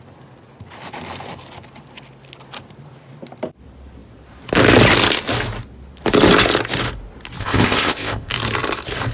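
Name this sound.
slime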